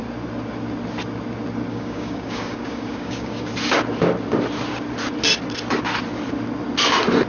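Newly hung wooden door being opened and handled: a run of latch clicks and knocks as the handle is worked and the door swings, ending in a single sharp knock near the end.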